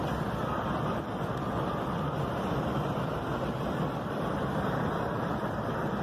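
Steady road and wind noise of a car driving, an even rush with no distinct knocks or impacts.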